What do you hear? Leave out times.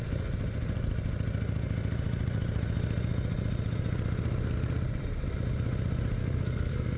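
Harley-Davidson Shovelhead air-cooled V-twin engine running steadily as the motorcycle is ridden, heard from the rider's position.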